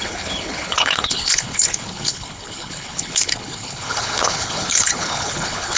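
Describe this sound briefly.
A steady watery hiss runs under sharp clicks and knocks: snail shells being handled, with the snail meat being pulled out.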